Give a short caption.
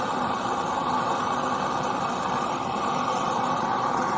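Gas brazing torch burning steadily with an even, unbroken hiss as its flame heats a corroded copper refrigerator pipe to braze a new joint over the leak.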